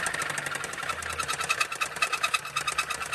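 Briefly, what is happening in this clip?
Dodge Caliber's 2.4-litre four-cylinder engine running with a fast, even knocking. The engine is knocking really bad, an internal fault serious enough that a new engine is recommended.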